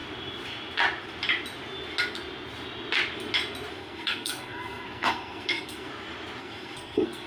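Wooden rolling pin rolling out dough on a granite counter: sharp, short clicks and taps at irregular spacing, about one or two a second, as the pin is worked back and forth.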